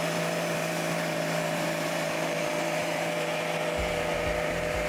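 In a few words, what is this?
car engine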